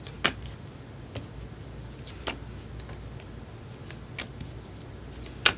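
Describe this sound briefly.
Baseball trading cards being flipped through a stack by hand: light, irregular clicks and slides as each card is moved off the front.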